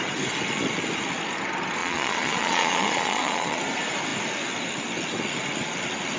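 Steady rushing noise of a bicycle ridden at speed: wind over the microphone together with road noise.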